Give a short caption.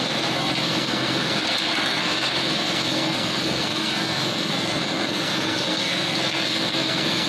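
Small compost shredder running steadily, its blades chopping leafy green branches fed into the hopper, with several brief louder bursts of chopping as bunches go in.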